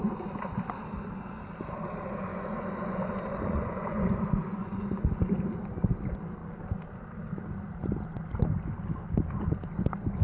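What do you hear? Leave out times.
Muffled underwater sound from a camera held in the sea.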